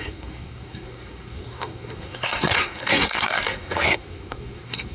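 A person chewing crunchy food close to the microphone: a quick run of crisp crunches for about a second and a half, starting about two and a half seconds in.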